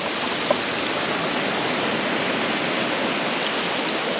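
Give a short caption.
Shallow sea water washing over sand at the water's edge: a steady rush of surf.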